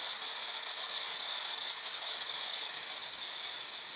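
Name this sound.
CNC router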